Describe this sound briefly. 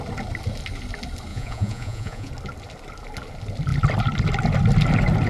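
Scuba diver breathing through a regulator underwater.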